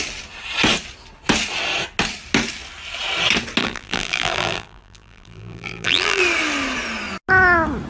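A cat swatting with its paws at bags and cloth, with about nine sharp slaps and rustles over the first few seconds. Near the end a cat gives drawn-out cries that fall in pitch.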